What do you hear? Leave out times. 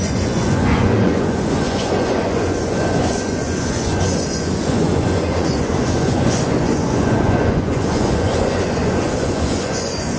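Double-stack intermodal container cars of a freight train passing close by at speed: a loud, steady rush of steel wheels on rail, with a thin steady high tone riding over it.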